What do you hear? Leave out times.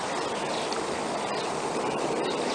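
Distant jet noise from a Boeing 777-200ER climbing away, its twin Rolls-Royce Trent engines a steady broad rumble.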